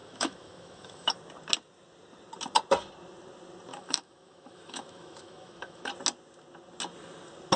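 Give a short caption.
Wheel hub being pressed apart on a homemade hydraulic press, with sharp metal clicks and ticks at irregular intervals over a steady buzzing hum.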